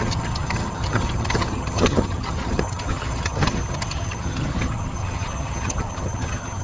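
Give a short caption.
Mountain bike rolling over a stone-paved trail: irregular clattering knocks from the tyres and bike on the stones over a steady low rumble of wind on the microphone.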